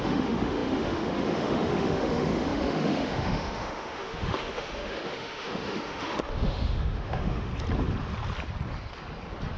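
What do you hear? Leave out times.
Small waves breaking and washing over the shoreline in surges, with wind buffeting the microphone.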